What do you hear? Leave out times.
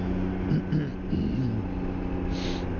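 Can-Am Ryker 900's three-cylinder Rotax engine running at a steady cruise, its pitch holding even, with wind noise rumbling on the microphone.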